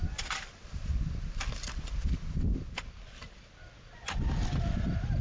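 A long-handled digging tool chopping into soil while a drainage trench is dug: five sharp strikes, about one every second and a half, over a low rumble.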